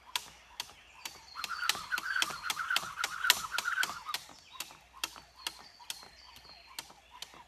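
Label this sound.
jump rope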